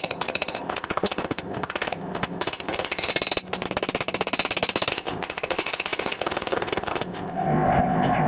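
Rapid, closely spaced light hammer blows on thin galvanized sheet steel held against a steel anvil stake, shaping a ring for a forge blower housing. Near the end the hammering stops and a steady hum comes in.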